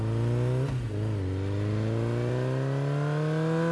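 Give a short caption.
Car engine accelerating hard, its pitch climbing.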